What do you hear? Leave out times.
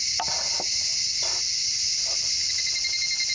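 A loud, steady chorus of higurashi (evening cicadas) singing.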